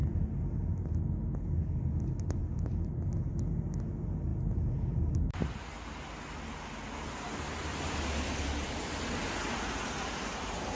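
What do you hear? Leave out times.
Low, steady road and engine rumble heard from inside a moving car.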